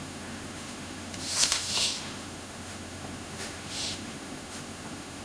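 Pencil drawing on paper: a few short scratchy strokes, the strongest about one and a half seconds in and another about three and a half seconds in, over a steady low hum.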